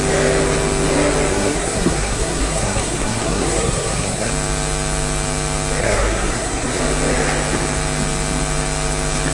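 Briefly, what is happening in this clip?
Steady electrical mains hum.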